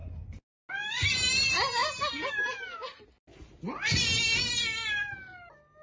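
A domestic cat yowling: three long, drawn-out calls that waver in pitch, the last one shorter and rising at its start.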